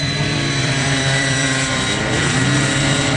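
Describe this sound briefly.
Small racing motorcycles running at high revs, a steady buzzing drone from several engines.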